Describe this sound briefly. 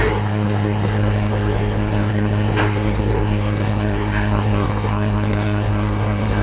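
A sardine fishing boat's engine running steadily with a deep, even hum.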